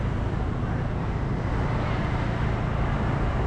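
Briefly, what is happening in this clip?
Steady road traffic noise: vehicle engines running with a low hum and tyre noise on the road.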